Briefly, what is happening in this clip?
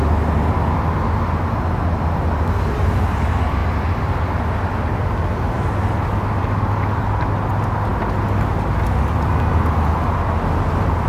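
Steady low rumble of vehicle traffic on a suspension bridge deck.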